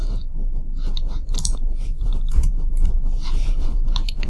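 Computer mouse clicking irregularly, a few clicks a second, as keys are pressed on an on-screen calculator keypad.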